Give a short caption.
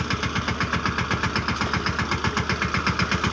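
Mahindra Yuvraj 15 hp mini tractor's single-cylinder diesel engine running with an even, fast pulse as it pulls a trolley fully loaded with sugarcane.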